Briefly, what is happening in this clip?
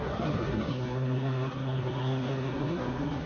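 Pax family roller coaster train running on its steel track: a steady mechanical rumble and clatter.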